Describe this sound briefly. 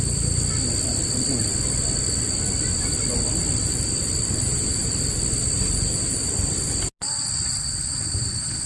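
Steady, high-pitched insect chorus made of two continuous tones, over a low rumbling background.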